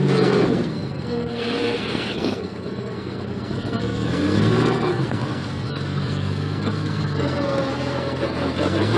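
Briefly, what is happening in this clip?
International Harvester Cub Lo Boy tractor engine running steadily while plowing snow.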